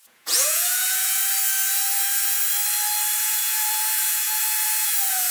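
Handheld router with a bearing-guided rabbeting bit switched on about half a second in: the motor's whine climbs quickly to full speed, then runs at a steady pitch while the bit cuts wood, and falls in pitch near the end as it winds down.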